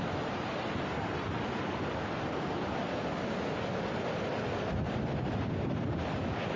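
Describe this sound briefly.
Muddy flash-flood torrent rushing, a steady noise of fast-moving water.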